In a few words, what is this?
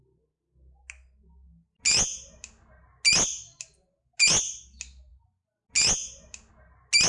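lovebird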